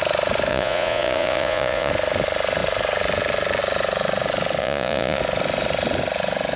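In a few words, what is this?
outboard motor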